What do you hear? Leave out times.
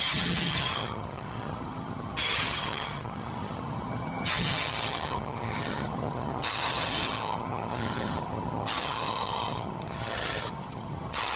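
A man breathing hard and forcefully through barbell back squats.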